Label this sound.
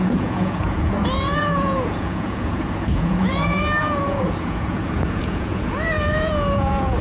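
cat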